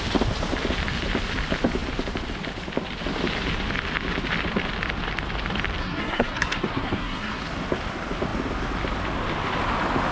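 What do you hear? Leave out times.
Wind noise on the microphone of a camera riding on a moving bicycle, with the tyres crunching over a gravel path: a steady rush with a deep rumble and scattered small clicks.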